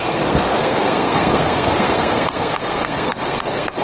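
Brush, twigs and rocks scraping and cracking as a black bear carcass is dragged uphill by hand: a steady rushing hiss, with a quick run of sharp snaps in the second half.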